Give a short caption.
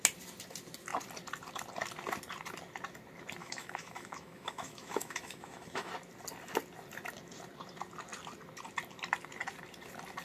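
A dog eating a meal of chicken, green beans and rice from a bowl: wet chewing, smacking and biting in irregular bursts.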